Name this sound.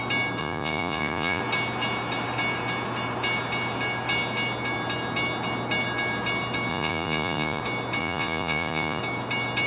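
crossing bell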